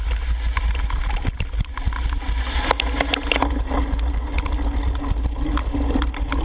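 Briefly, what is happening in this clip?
Wind rushing over a helmet camera's microphone and the rough rolling rumble of a cyclocross bike riding over grass and dirt, with frequent short rattles and knocks from the bike over bumpy ground.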